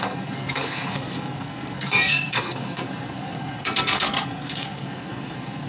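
A metal slotted spoon stirs a watery pot of peas and potatoes, clinking against the sides of the metal pot in irregular clusters over a steady low rushing noise. The sound cuts off abruptly near the end.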